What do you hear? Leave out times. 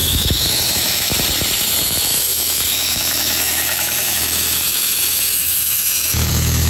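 Belt grinder with a red abrasive belt grinding the steel blade of a vintage putty knife, throwing sparks as the blade is shaped into a knife: a steady high hissing rasp.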